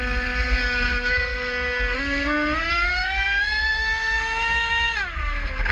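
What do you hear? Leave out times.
Traxxas Spartan RC speedboat's brushless electric motor whining under power, with wind and water rushing on the boat-mounted camera.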